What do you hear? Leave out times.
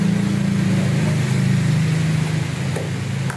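A steady, loud, low engine-like drone.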